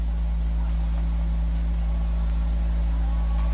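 Steady low electrical hum and hiss from an old archival recording, with no recitation; faint wavering tones come in over the second half.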